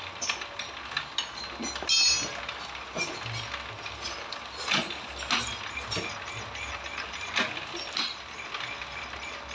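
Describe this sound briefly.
Motor-driven bamboo-slicing (irat) machine running with a steady mechanical whir as bamboo strips are fed through its rollers and sliced into thin slats.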